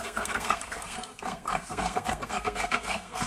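Metal spoon stirring a milk, cornstarch and dulce de leche mixture in a saucepan, scraping and clicking against the pan in a quick, irregular run of strokes.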